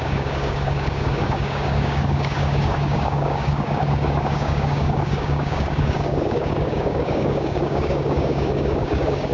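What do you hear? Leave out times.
Small boat's outboard motor running steadily while under way, a constant low hum, with wind buffeting the microphone.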